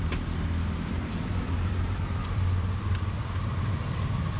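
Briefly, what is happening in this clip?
Street traffic, dominated by a steady low engine rumble from a motor vehicle close by, with a few light clicks.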